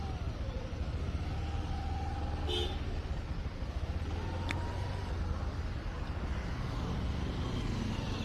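Busy road traffic heard from a moving motorcycle: a steady low rumble with vehicle horns honking several times, the longest for over a second near the two-second mark.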